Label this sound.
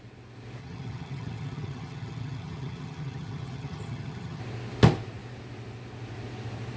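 bait mold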